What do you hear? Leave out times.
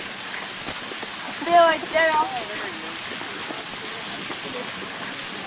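Indistinct voices of people and children talking, none of it clear words, over a steady hiss.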